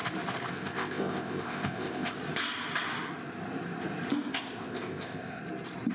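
Irregular metal clanks and knocks as a large aluminium vessel and a long metal stirring paddle strike the rim of a big aluminium cooking pot while ground wheat is emptied into the broth, over a steady background hum.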